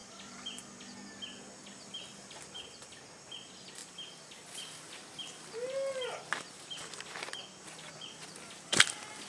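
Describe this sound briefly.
Birds chirping outdoors over leaves rustling and snapping as they are picked by hand, with a low hum underneath.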